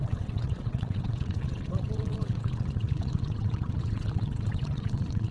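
Water trickling and dripping off a wet cast net as it is gathered up by hand for a throw, over a steady low rumble.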